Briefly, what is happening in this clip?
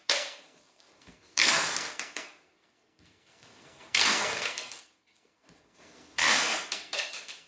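Clear packing tape pulled off the roll in about ten short, screeching rips with pauses between, as tape is wound around a plastic-wrapped box.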